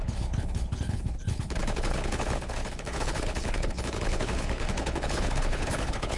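Sustained rapid automatic fire from several assault rifles, with rounds hitting an armoured SUV. The shooting stops abruptly near the end.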